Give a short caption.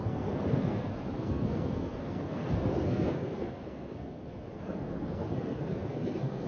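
Ocean surf washing in.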